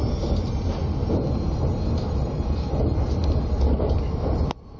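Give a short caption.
Limited express electric train heard from inside the passenger cabin while running at speed, a steady rumble of wheels on rail and running gear.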